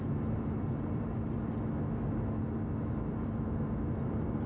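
Airbus A320 cabin noise in flight, heard from a window seat over the wing: a steady rumble of engine and airflow with a constant low hum.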